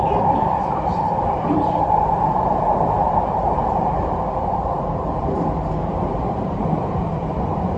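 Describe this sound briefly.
Jakarta MRT train running along the elevated track, heard from inside the carriage as a steady rumble of wheels and running gear.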